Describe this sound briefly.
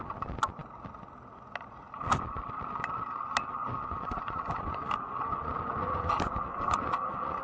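Fat-tire electric bike being ridden: a steady whine from its motor over low tyre and road rumble, with scattered sharp clicks and knocks from bumps.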